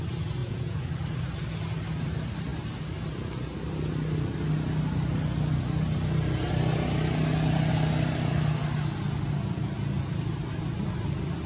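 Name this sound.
vehicle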